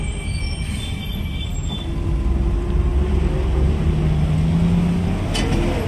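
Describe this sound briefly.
Dense city road traffic.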